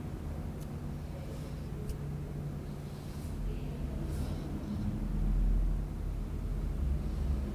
Av Wallace Simonsen - Nova Petrópolis, São Bernardo do Campo - SP, 09771-120, Brasil - Building ladder
This is a building ladder recorded at the second floor of a 25 floor building. It was recorded by a Tascam DR-05.
São Bernardo do Campo - SP, Brazil, 2 May 2019